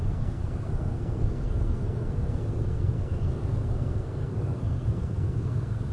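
Steady low jet rumble of a distant Boeing 737-800 with CFM56 engines climbing away after take-off.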